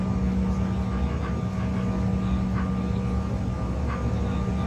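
Steady cabin drone inside a Bombardier CRJ1000 jet on the ground, a low hum with a constant tone, broken now and then by a faint light click.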